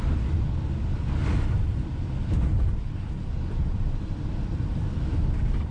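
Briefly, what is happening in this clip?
Steady low road and engine rumble of a Ram ProMaster van driving, heard inside the cab.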